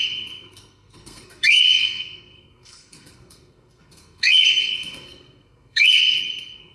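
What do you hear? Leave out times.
Male cockatiel calling.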